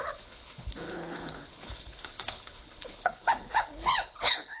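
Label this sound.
puppy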